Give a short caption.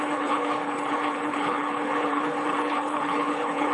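1950s pillar drill starting suddenly and running in its high-torque gear, a twist drill boring into thick steel.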